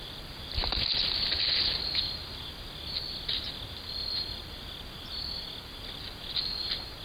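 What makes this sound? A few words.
cricket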